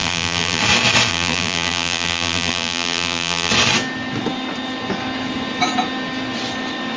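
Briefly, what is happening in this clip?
Electric arc welding a railroad spike to a steel plate.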